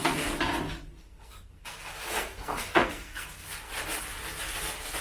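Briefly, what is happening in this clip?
Rustling and light knocks of small things being handled and moved about at a bathroom cabinet.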